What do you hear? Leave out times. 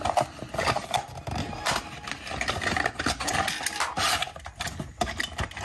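Handling noise.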